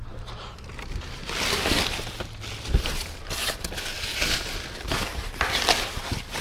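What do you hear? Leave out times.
Bags and salvaged goods being handled and shifted: irregular rustling and scraping.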